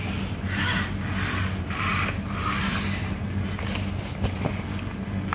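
Robi humanoid robot's small servo motors whirring faintly in about four short bursts over a couple of seconds as it turns its body and head, followed by a couple of light ticks.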